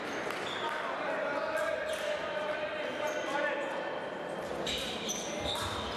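Épée fencers' footwork on the piste: a few steps and stamps thudding on the strip as they move on guard.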